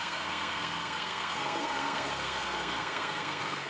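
1975 Evinrude 40 hp two-stroke outboard running steadily at idle on spark plugs re-gapped to 0.028 in, sounding good.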